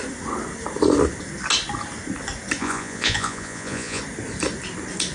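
Close-up eating sounds: a metal spoon clicking against a glass bowl and wet mouth smacks as spicy panipuri water is sipped from the spoon. There are several sharp clicks spread over the seconds, with a short slurp about half a second in.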